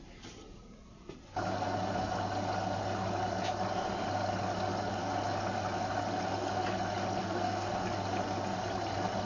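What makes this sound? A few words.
washing machine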